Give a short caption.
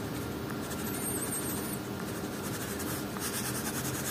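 Colored pencil scratching faintly on paper in continuous shading strokes.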